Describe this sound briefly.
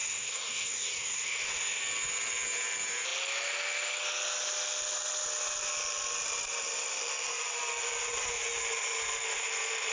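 Angle grinder with a cutting disc cutting through the steel shell of a refrigerator compressor: a steady high whine with harsh grinding, the motor's pitch sagging and recovering several times as the disc is pressed into the metal.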